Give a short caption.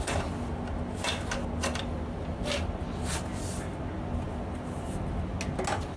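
Handling noise from wiring and plastic parts worked by hand.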